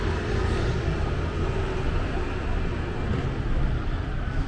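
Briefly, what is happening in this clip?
Steady, low-pitched background noise of city street traffic.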